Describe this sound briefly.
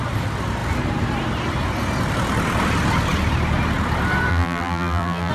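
Busy street traffic, mostly motorbikes and cars running past, mixed with the chatter of a crowd of people, a steady din throughout.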